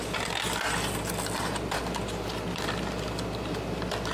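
Scattered light clicks and taps of a fishing lure's plastic packaging being handled, sharpest about a second in.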